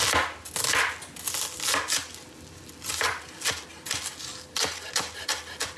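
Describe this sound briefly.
Chef's knife dicing an onion on a plastic cutting board.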